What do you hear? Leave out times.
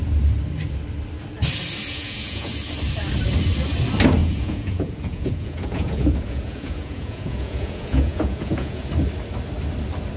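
Inside a moving LVS-86K tram: a steady low rumble of the car running along the rails.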